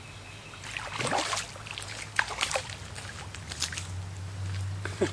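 A hooked freshwater drum splashing at the water's surface as it is reeled in to the bank, with scattered short clicks and rustles of line and rod handling. A low hum comes in about four seconds in.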